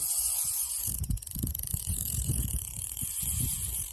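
Fishing reel's mechanism clicking in a quick ratcheting run as the line is worked, with dull handling knocks close to the phone mic.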